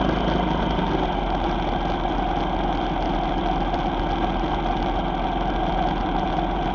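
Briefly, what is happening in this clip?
Vehicle engine running steadily on the road.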